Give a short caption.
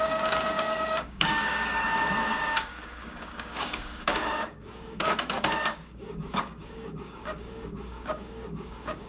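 Canon Pixma TR4520 inkjet printer working through a double-sided colour print. Its motors whine at one steady pitch.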